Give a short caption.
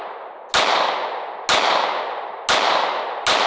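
Glock 19 9mm pistol firing 147-grain +P rounds.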